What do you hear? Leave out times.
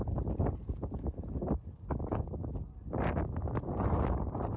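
Wind buffeting the microphone, a low uneven rumble that rises and falls.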